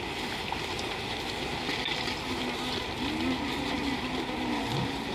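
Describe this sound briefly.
Flies buzzing close to the microphone.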